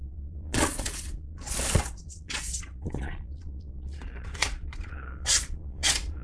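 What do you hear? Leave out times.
Papers and packaging being rummaged through and handled on a cluttered desk: a string of short rustles, crinkles and scrapes, several of them sharp.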